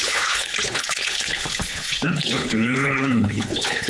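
Liquid sloshing and swirling as a long spoon stirs mead must in a plastic fermenter bucket, with small knocks of the spoon against the bucket. About two seconds in, a man's drawn-out voice joins it, rising and then falling in pitch.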